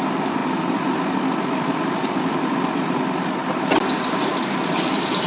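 Raw chicken drumsticks going into a kadai of masala gravy over a steady mechanical hum. A little after three and a half seconds in there is a sharp knock, and then a wooden spatula stirring and scraping the drumsticks around the aluminium kadai.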